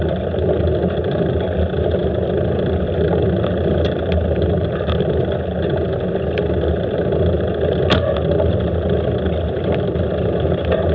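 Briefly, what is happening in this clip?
A vehicle driving slowly on a gravel road: steady engine and tyre noise, with a few sharp clicks.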